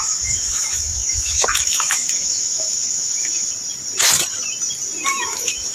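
A steady, high-pitched insect chorus in a field, with a few faint bird chirps and a brief burst of noise late on.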